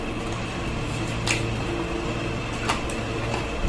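Mouth sounds of eating with the hands: a few sharp smacks and clicks from chewing and licking sauce off the fingers, over a steady low hum.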